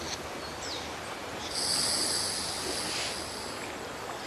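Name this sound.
snoring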